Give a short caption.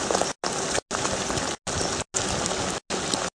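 Steady rain pattering on the camera and the wet pavement, an even hiss.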